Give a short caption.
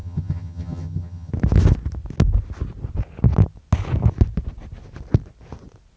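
Handling noise: irregular knocks, clicks and rubbing as the phone is moved about against the mbira's deze resonator and its bottle-cap rattles, with no notes played.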